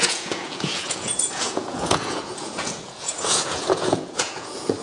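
Motorcycle seat being unlatched and lifted off the frame: irregular clicks, knocks and rattles of plastic and metal, with rustling as the seat is handled.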